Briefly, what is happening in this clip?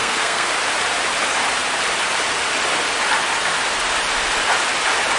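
Steady rain falling on a grassy meadow: an even, unbroken hiss.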